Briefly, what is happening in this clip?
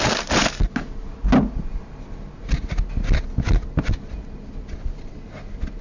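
Car wash sponge full of detergent being squeezed by hand.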